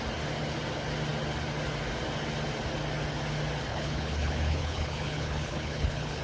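Low steady hum over an even background hiss, swelling slightly about four and a half seconds in, with one short dull thump near the end.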